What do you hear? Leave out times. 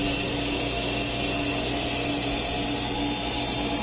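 Electric pool filter pump running steadily while the pool is vacuumed, a constant hum with a hiss of water.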